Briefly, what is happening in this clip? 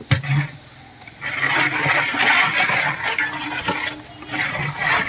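Long-handled ladle stirring sliced onions and spice paste frying in oil in a huge aluminium pot. The scraping and sizzling come in waves with the strokes of the ladle, with a few sharp knocks.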